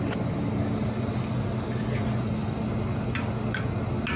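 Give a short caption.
Kitchen handling sounds at a stainless steel pot of water: scattered light clicks and taps.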